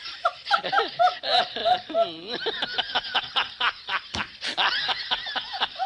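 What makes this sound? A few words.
laughter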